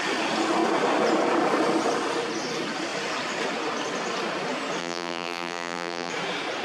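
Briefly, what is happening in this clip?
Steady outdoor forest ambience, an even hiss of background noise, with a few short, high bird chirps.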